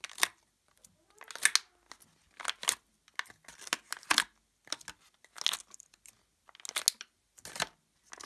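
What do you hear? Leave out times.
Sticky slime and gel pieces peeled off and pressed against plastic sheets and cups.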